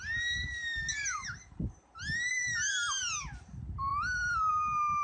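Rose-ringed parakeet giving three long, loud screeching calls, each about a second and a half, rising and then falling in pitch; the last is lower and slides slowly down.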